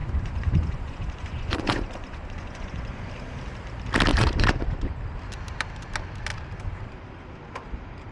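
Wind rumbling on the microphone with street noise while riding through the city. Two brief rushes of hiss come about one and a half and four seconds in, and light scattered clicks and rattles follow in the second half.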